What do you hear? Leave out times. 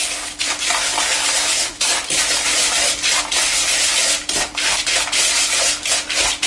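A utensil stirring crushed digestive biscuits and butter together in a bowl: quick scraping strokes around the bowl, in two long runs with a pause between.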